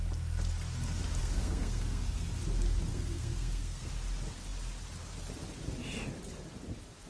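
Heavy rain falling with a long low rumble of thunder that fades away over the second half. A brief high-pitched sound about six seconds in.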